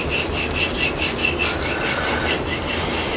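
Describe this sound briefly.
Knife blade honed back and forth on a wet Tsushima nagura Japanese natural whetstone with light pressure and water only.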